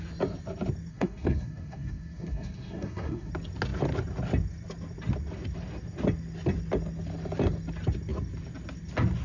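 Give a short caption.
Plastic air box clips and housing on a 2021 Subaru Forester being unclipped and handled, giving scattered clicks and knocks.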